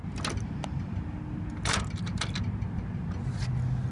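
A metal cluster mailbox being opened with a key: a few sharp metallic clicks and rattles, the loudest about two seconds in, over a steady low hum.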